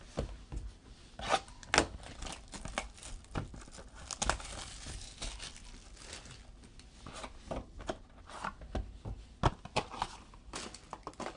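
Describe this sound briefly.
Plastic shrink-wrap and card-pack wrappers being torn open and crinkled by hand.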